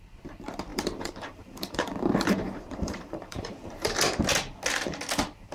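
Hands pulling rubber bands off a cardboard shoebox: the bands and fingers rub and scrape along the cardboard in a quick run of sharp clicks and scuffs, loudest about four to five and a half seconds in.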